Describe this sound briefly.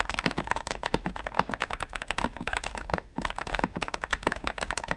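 Fast typing on a mechanical keyboard with a Lego-brick case, AKKO Cream Yellow linear switches and Cherry-profile PBT keycaps.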